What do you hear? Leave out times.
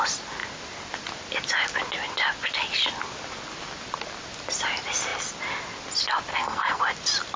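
Whispered speech: a woman whispering close to the microphone in short phrases with brief pauses, over a faint steady hiss.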